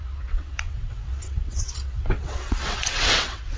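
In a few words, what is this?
clicks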